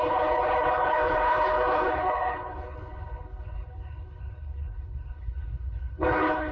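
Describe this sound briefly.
Diesel locomotive air horn sounding three blasts, long, short, long, with a steady low rumble underneath from the approaching train.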